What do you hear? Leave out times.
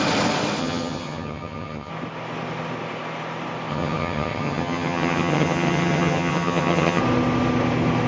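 Combine harvester fitted with a Shelbourne Reynolds RSD stripper header, running: a steady engine and machinery drone.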